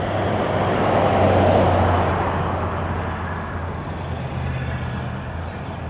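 A car passing close by on a street: its road noise swells to a peak about two seconds in, then fades away, over a steady low rumble.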